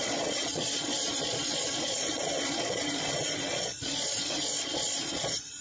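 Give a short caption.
Oscillating multi-tool buzzing steadily as its triangular grinding pad scrubs across rusty steel, a high-pitched drone with a harsh scraping hiss.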